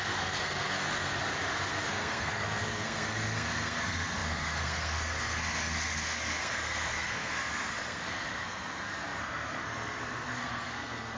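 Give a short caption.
Steady distant road traffic noise: a constant hiss with a low engine hum that swells and fades.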